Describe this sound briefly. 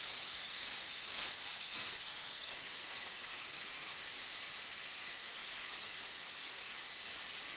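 Bench belt sander running steadily while a painted pallet-wood block is pressed onto the belt and sanded.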